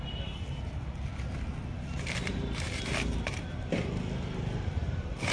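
Knocks and scrapes of a heavy cut log being shifted and stood on end against a pile of logs: several sharp knocks from about two seconds in, the loudest near the end, over a low steady background rumble.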